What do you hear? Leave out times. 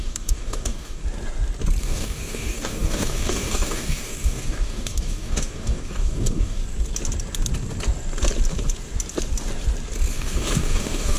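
Giant mountain bike ridden fast over roots and rocks: a steady low rumble with frequent clattering knocks as the bike bounces, and a higher hiss that comes and goes several times.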